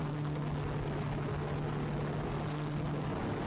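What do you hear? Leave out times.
Racing MGA's four-cylinder engine running hard, heard from the open cockpit over rushing wind.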